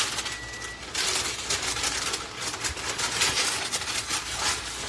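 Parchment paper crinkling and rustling as it is handled, a crackly noise that grows louder about a second in.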